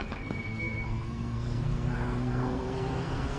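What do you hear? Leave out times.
Turbocharged 2.0-litre four-cylinder of a tuned Lancia Delta Integrale Evo 2 with a large Garrett turbo and an external wastegate, revving up and down hard through the gears as the car is driven around a kart track.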